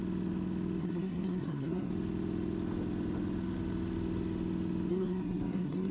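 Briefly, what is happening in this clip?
Motorcycle engine running at road speed as the bike is ridden, a steady hum and rumble whose pitch shifts a few times with throttle and gear changes.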